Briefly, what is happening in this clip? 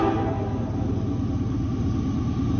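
Diesel freight locomotive's chime air horn sounding the grade-crossing signal: two long blasts, a short one and a final long one. Under it, the rumble of a fast-approaching empty coal train grows louder and carries on after the horn stops.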